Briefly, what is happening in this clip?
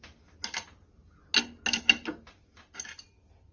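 An adjustable wrench clicks against the nut of a screw puller as it is turned in short strokes, drawing the wet cylinder sleeve out of an antique IHC Type M engine.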